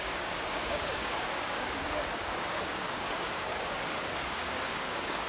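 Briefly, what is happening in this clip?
Shallow, rocky mountain river flowing over stones: a steady wash of water.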